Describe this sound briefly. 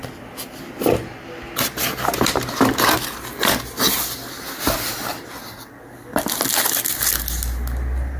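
Cardboard packaging being opened and handled: box flaps scraping and tearing, plastic bags crinkling, and scattered knocks as the parts are taken out.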